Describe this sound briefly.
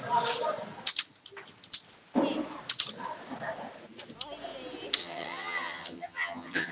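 Irregular clicking of computer keyboard typing, coming through a video-conference line, with faint indistinct voices in between.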